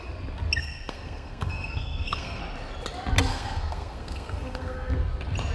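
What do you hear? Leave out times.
Badminton play echoing in a gymnasium: many sharp racket strikes and footfalls on the hardwood court, with voices in the background.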